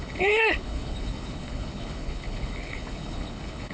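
A young person's short, high-pitched vocal exclamation about half a second in, its pitch rising then falling. After it there is only faint, steady outdoor background.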